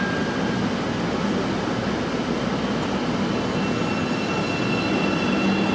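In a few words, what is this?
subway train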